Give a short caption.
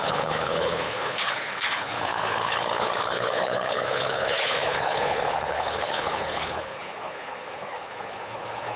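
A heavy truck passing nearby.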